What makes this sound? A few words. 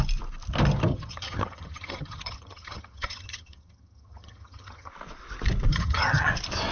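keys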